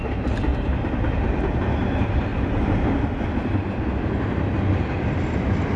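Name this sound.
freight train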